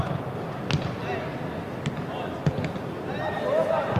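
Footballs being kicked during a passing drill: a few sharp thuds of boot on ball at irregular gaps, one close pair near the end, over distant players' voices and shouts.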